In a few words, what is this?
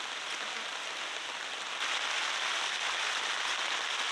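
rain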